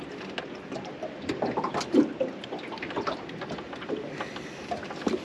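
Scattered light clicks and taps of fishing tackle and line being handled in a small aluminium boat, over a low, even background.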